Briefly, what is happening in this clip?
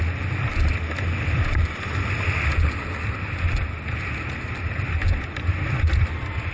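Skateboard wheels rolling fast over city asphalt: a continuous low rumble with irregular thumps over bumps and cracks, and a couple of sharp clicks.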